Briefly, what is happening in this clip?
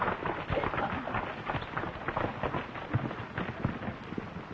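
Hoofbeats of a group of horses ridden over dirt, a dense patter of many hooves.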